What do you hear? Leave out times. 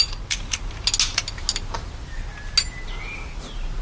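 Hand ratchet wrench clicking in short runs as roll cage mounting bolts are turned, with a few sharp metal clinks of the tools.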